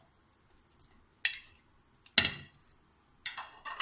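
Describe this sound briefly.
Pieces of raw meat on the bone dropped into a metal pressure cooker: three separate sharp knocks against the pot.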